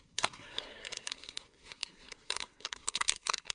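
Crinkling and clicking handling noises of fingers working with small foam bait balls, taken out and fitted to a fishing hook, with many quick crackles.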